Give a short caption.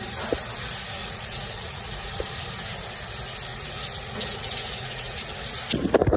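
Shower running: a steady hiss of water spraying from a handheld shower head onto tiles and a hand.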